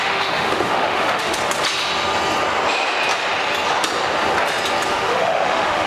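Hydraulic CNC angle punching line running, with irregular metallic knocks and clanks over a steady, loud machine noise.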